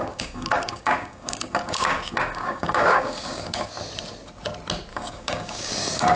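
Plastic parts of a Transformers Studio Series 72 Starscream action figure being handled and turned: a run of irregular sharp clicks and short rubbing scrapes as the joints and panels are moved.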